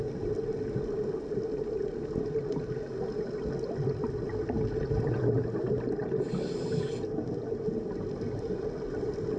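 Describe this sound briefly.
Underwater recording of a scuba diver breathing through a regulator.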